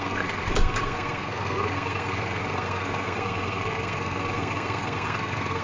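A steady, engine-like mechanical drone running throughout, with a single sharp knock a little under a second in.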